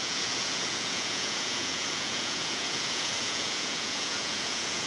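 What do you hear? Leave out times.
Water spilling over a canal lock gate into the lock below, a steady rush.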